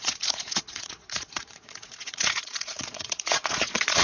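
Foil Upper Deck Allure hockey card pack wrapper crinkling and tearing as it is ripped open by hand, in irregular crackles that are loudest near the end.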